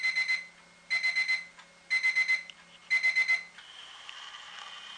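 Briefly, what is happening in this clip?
Alarm going off while he sleeps.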